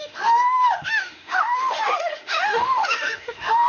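High-pitched laughter and squealing voices in a string of short bursts.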